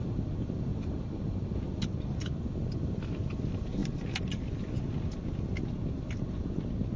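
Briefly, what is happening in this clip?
Steady low rumble of car road noise inside a moving car's cabin, with a few light clicks and taps scattered through it.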